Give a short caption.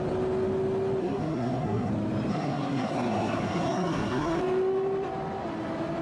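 A sports car's engine under hard acceleration, its pitch climbing and dropping back at each of a series of upshifts.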